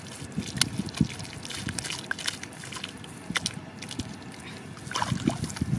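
Hands patting and smoothing wet mud, many small scattered pats and squelches. Near the end, wind buffets the microphone.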